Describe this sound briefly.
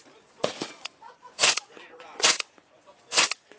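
Sig Rattler in 300 Blackout firing subsonic rounds through a Banish 30 suppressor: several suppressed shots.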